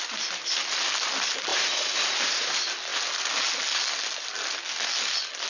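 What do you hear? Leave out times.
Clear plastic bag crinkling and rustling as hands pull it open and off a fabric pet carrier.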